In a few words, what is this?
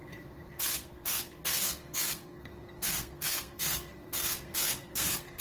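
spray can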